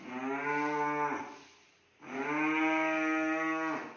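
A boy imitating a cow with his voice: two long moos, the second starting about two seconds in and held a little longer.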